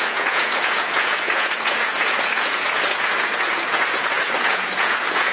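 Large audience applauding, a dense and steady clatter of many hands clapping at once.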